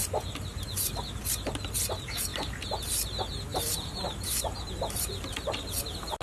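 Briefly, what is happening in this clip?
Chickens clucking.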